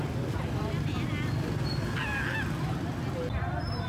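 Busy street ambience: scattered voices from a crowd over the steady low hum of motorbikes riding past.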